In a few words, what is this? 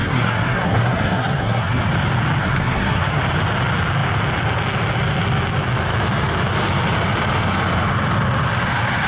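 jet engine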